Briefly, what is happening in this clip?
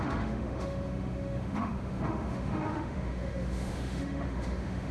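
Kobelco SK210LC-8 hydraulic excavator's diesel engine running steadily under load as the boom lifts and the arm swings out.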